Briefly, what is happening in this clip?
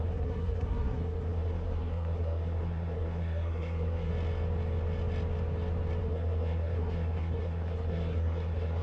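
Bobcat S250 skid-steer loader's diesel engine running steadily under load as the bucket pushes snow, heard from inside the cab: a constant low drone with a steady whine above it.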